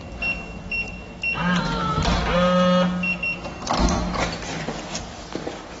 Sound effects > Other mechanisms, engines, machines
BEEPTimer bomb timer beep MPA FCS2
timer sound beep
bomb, sound, timer